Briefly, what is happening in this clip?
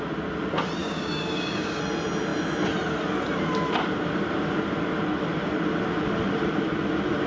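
Chevy pickup truck engine idling steadily, with a few sharp knocks from work on the plow.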